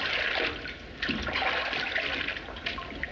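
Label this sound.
running water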